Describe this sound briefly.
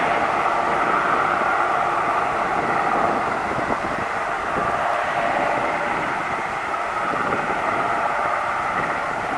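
Westland Sea King Mk41 twin-turbine helicopter hovering with an underslung load, its turbines and rotor giving a steady rushing drone.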